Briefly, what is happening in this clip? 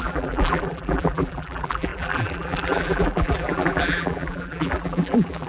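Fire crackling and popping through burning rubble.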